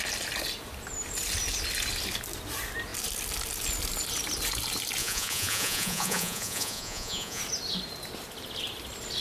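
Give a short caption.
Water pouring from plastic watering cans onto potted plants and soil, a steady splashing trickle. Short falling bird chirps come now and then.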